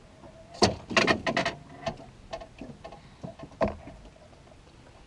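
Sharp knocks and clatter of gear and people moving on a fishing boat: a loud knock about half a second in, a short run of clattering right after, and another knock near three and a half seconds in.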